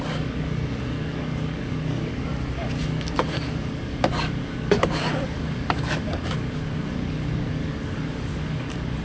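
Scattered knife strikes and clinks of smoked pork being chopped on a cutting board, a few sharp knocks, mostly in the middle and once near the end, over a steady low machine hum.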